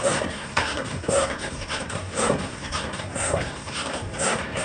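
Mini stepper working under steady stepping: a creak or squeak from the pedals and pistons on each stroke, about two strokes a second.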